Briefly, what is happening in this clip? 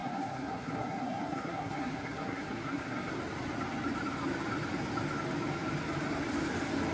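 Diesel locomotive hauling a passenger train pulls into the station, its engine drone growing steadily louder as it approaches.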